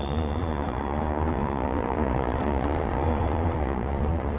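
Steady low hum of room tone in a large gym hall, with no distinct knocks or voices.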